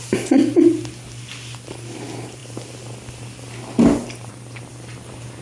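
Kittens playing on a lap: a few short, loud sounds come about half a second to half a second in and once more about three and a half seconds in, over a steady low hum.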